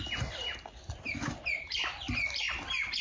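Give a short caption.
Birds chirping in many short, quick calls, with a few sharp clicks and crunches from crisp puri being bitten and chewed.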